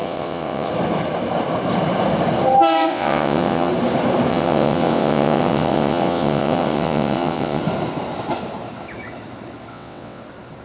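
JR Kyushu 415 series electric train passing close by, its wheels and running gear building to a loud clatter that holds for several seconds and then fades as it moves away. A brief horn blast sounds about two and a half seconds in.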